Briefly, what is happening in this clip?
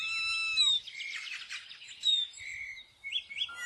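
Songbirds chirping: a run of varied clear whistled notes, some sliding downward.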